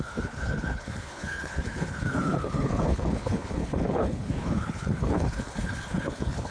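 An emergency vehicle siren wailing slowly: the tone rises, holds, then falls, and begins a second rise about four seconds in. Under it is a heavy low rumble with irregular knocks.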